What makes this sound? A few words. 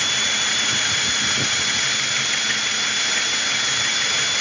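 power drill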